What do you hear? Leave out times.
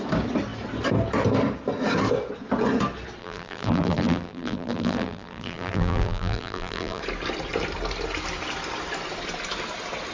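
Dishes, pots and utensils knocking and clattering as they are handled and put away.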